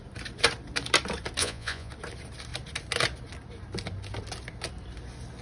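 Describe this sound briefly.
A deck of oracle cards being shuffled by hand.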